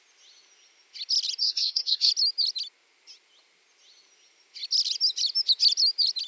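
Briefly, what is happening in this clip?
Songbird singing.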